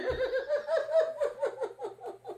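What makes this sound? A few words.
laughter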